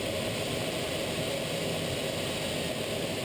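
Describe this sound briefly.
Steady noise inside the cockpit of an Aero L-39 Albatros jet trainer in flight: the rush of its single turbofan engine and the airflow over the canopy.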